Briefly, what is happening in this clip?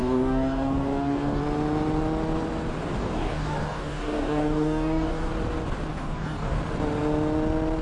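Kawasaki Z800's inline-four engine accelerating through the gears.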